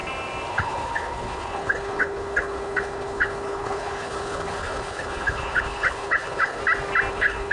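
Wild turkey yelping: a run of five short, evenly spaced yelps, then after a pause a longer run of about a dozen that grows louder toward the end.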